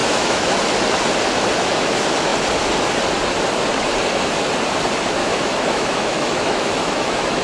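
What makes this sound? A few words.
cascade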